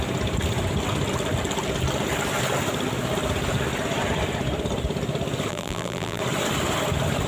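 Wind buffeting the microphone over gentle surf on a sandy shore, with a small boat engine running steadily.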